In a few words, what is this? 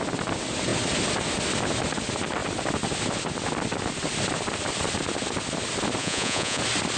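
motorboat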